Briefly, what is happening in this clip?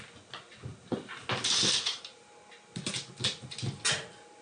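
Kittens at play: irregular thumps, scrabbling and rustling as small paws and claws catch at a cloth curtain, land on the floor mat and scramble over a cloth-covered sofa. The knocks come in uneven clusters.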